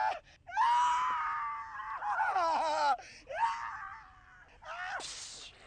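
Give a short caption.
A man wailing in despair in about five long, high, drawn-out cries.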